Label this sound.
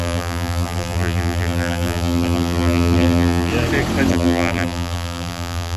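car engine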